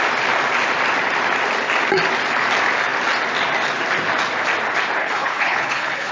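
Audience applauding, slowly fading toward the end, with one sharp knock about two seconds in.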